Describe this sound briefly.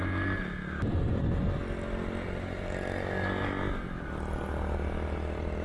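Motorcycle engine running under way, its pitch rising as it accelerates early on.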